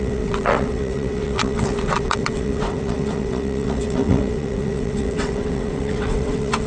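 A steady low hum with a constant tone, broken by a few sharp clicks and taps, most of them between about a half and two seconds in.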